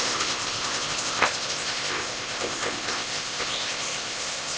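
Pork and bell pepper stir-fry sizzling steadily in a pan with a little added water, stirred with wooden spatulas; a single light tap about one and a half seconds in.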